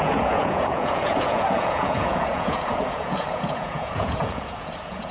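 Carriages of the Vale of Rheidol narrow-gauge railway rolling past and away, their wheels clattering and knocking over the rails. The sound fades steadily as the train recedes.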